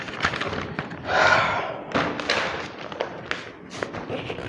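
Handling and movement noise from a person: scattered thumps, taps and knocks, with a short louder rustle-like burst about a second in.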